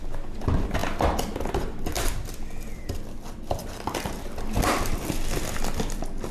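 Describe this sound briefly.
Trading-card hobby box being opened by hand and its foil-wrapped packs pulled out. Cardboard and foil crinkle and tear, with scattered sharp clicks and taps.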